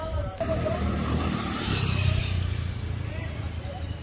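Motor scooter riding past close by, its small engine growing loudest about two seconds in and then fading, with voices behind it.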